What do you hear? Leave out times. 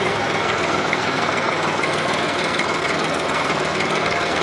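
Tractor engine running steadily at idle.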